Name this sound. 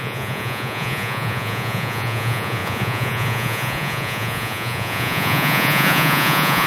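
racing kart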